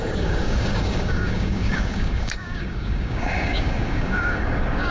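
A fishing rod swung in a cast with a jig, then a single sharp click about two and a half seconds in. A steady low rumble of wind on the microphone runs underneath, and small birds chirp faintly.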